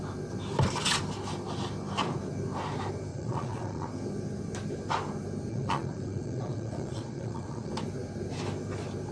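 Small paperboard box being handled and turned over on a cutting mat: a sharp knock about half a second in, then a few lighter taps and rubs as it is shifted in the hands.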